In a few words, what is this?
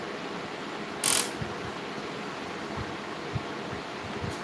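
room tone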